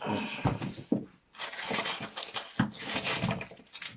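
Cardboard packaging being handled as a small advent-calendar drawer is slid open and its contents taken out: a sharp knock at the start, then stretches of scraping and rustling.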